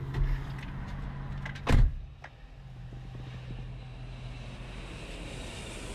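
A car door is shut with one loud thud about two seconds in, heard from inside the car. Under it runs a steady low hum from the idling car, quieter after the door closes.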